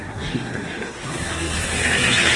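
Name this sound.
wind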